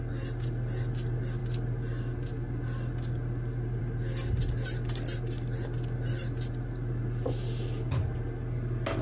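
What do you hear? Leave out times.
Vacuum filtration through a Büchner funnel: a steady low pump hum while liquid is poured from a glass beaker and the beaker is rinsed down with squirts from a spray bottle, heard as bursts of short clicks.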